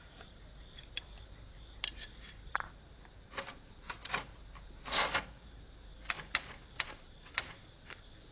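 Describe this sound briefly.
Crickets trilling steadily.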